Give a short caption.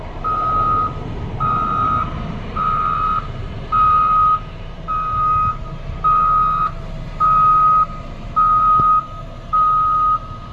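Caterpillar 120 motor grader's diesel engine running steadily.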